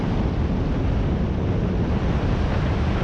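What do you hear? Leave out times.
Powerboat running at speed: a steady engine drone under heavy wind noise on the microphone and water rushing past the hull. The wind noise eases briefly a few times.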